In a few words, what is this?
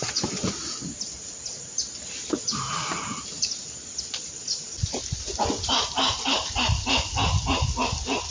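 animal calls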